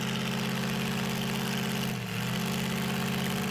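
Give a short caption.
Engine of a lifted mud truck on tractor-tread tires running loud and steady at a held pitch.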